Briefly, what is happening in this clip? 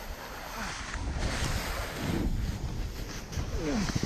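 Snowboard sliding down a snowy slope: a steady rushing hiss of the board on snow, with wind buffeting the microphone.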